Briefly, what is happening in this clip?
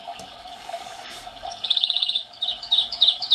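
Seiko Pyxis NR445W alarm clock playing its nature-sound alarms through its small speaker.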